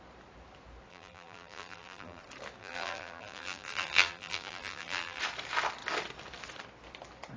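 Trading card pack wrapper being torn open and crinkled by hand. The crackling starts about one and a half seconds in, is loudest midway and dies down about a second before the end.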